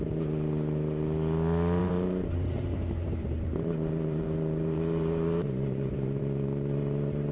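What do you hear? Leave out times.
Yamaha MT-09's inline three-cylinder engine running through an Akrapovic carbon full exhaust system while riding. Its pitch climbs and falls again and again with the throttle.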